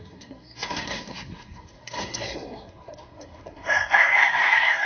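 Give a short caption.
Rooster crowing.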